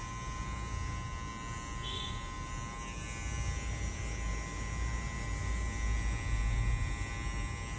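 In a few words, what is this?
hair trimmer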